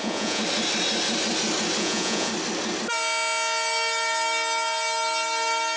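Diesel locomotive of Bangladesh Railway rumbling past at close range with a regular beat as it pulls away. A little over halfway in, its horn sounds suddenly as one loud, steady, multi-tone blast that is held.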